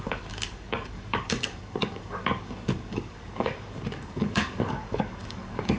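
Husky gnawing a dried bull pizzle (bully stick): irregular sharp clicks and crunches of teeth on the hard chew, about two or three a second.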